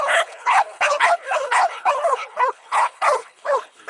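A pack of leashed boar-hunting dogs barking and yelping in quick overlapping bursts, several dogs at once, straining at their leashes in excitement.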